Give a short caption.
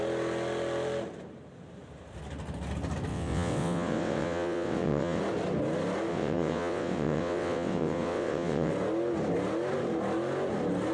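Single-cab Chevrolet Silverado pickup's engine at full throttle in a deep mud hole.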